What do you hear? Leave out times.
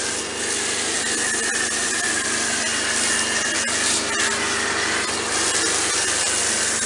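Pressure washer spraying snow foam through a foam lance: a steady hiss of spray over a constant whine from the machine, louder at times as the lance sweeps across the panels.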